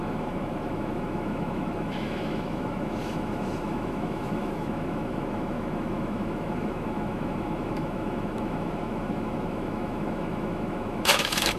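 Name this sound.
paper bag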